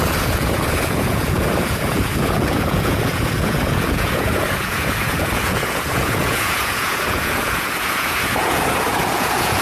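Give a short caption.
Small ocean surf breaking close by and washing up over sand, a continuous rushing wash that swells and eases with the waves, with wind rumbling on the microphone.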